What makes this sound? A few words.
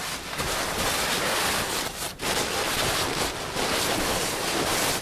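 sleeping bag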